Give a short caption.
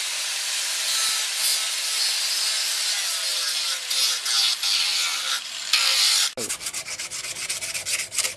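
Quick scraping hand strokes on a wooden knife handle.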